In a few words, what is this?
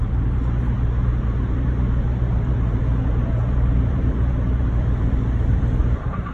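truck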